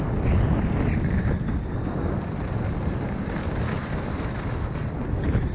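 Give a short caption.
Wind buffeting the microphone of a ski helmet camera during a downhill run, over the steady hiss of skis sliding on snow.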